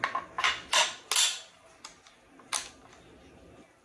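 AR-15 pistol upper receiver being fitted back onto its lower receiver: a quick run of sharp metal-on-metal clicks and clacks in the first second and a half, the two loudest close together, then one more click near the three-second mark.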